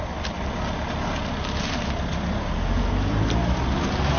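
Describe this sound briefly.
Indistinct talk and chatter from several people outdoors.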